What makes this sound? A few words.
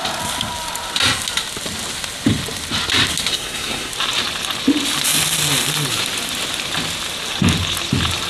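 cooking fire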